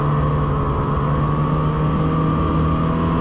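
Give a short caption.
Snowmobile engine running steadily at cruising speed, its pitch wavering slightly, while it tows a loaded trailer through deep snow.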